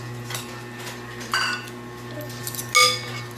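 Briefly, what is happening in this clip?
Metal serving spoon clinking and scraping against a glass serving bowl.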